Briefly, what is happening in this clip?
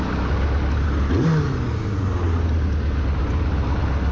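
2001 Suzuki Bandit 600's inline-four engine under way, accelerating through the gears.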